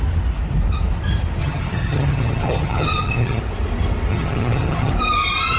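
KiHa E130-series diesel railcar pulling into the platform: low rumble of the engine and wheels, with a few clicks over rail joints. From about five seconds in, a high, multi-toned squeal rises as it brakes.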